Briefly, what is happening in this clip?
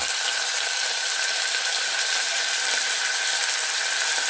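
Ground beef sizzling as it finishes sautéing in a small non-stick saucepan.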